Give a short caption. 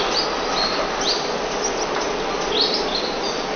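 Small birds chirping.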